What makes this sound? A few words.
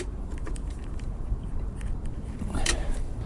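hand tool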